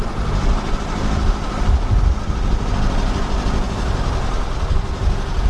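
Volkswagen-based car's engine running steadily, heard from inside the open car under an uneven low rumble.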